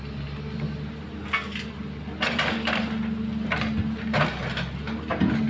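Caterpillar hydraulic excavator's engine running steadily while a bucket load of soil pours into the steel bed of a dump truck, heard as several bursts of rattling and clattering dirt and stones from about one and a half seconds in.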